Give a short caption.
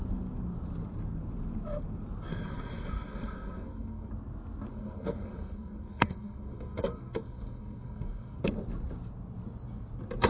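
Low, steady rumble of street traffic.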